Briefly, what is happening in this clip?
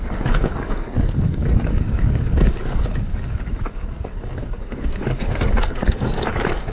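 Mountain bike rattling and clattering as it rides fast down a rough, rooty dirt trail, with many short knocks over a constant low rumble of wind buffeting the camera's microphone.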